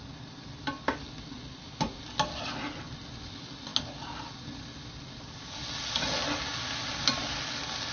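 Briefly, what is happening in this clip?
Wooden spoons stirring and tossing julienned Korean squash in an oiled nonstick wok, with scattered knocks of the spoons against the pan.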